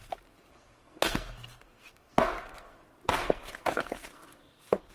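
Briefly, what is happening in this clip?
Axe splitting firewood rounds on a chopping block.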